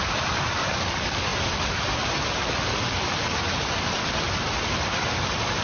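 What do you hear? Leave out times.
Large outdoor fountain: water jets splashing down into the pool and water spilling over the stone rim of the basin, a steady, even rush of splashing water.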